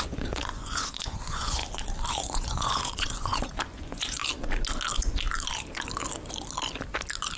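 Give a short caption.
Crisp yugwa, Korean fried glutinous-rice crackers coated in puffed rice, being bitten and chewed close to the microphone: a steady run of small crackling crunches.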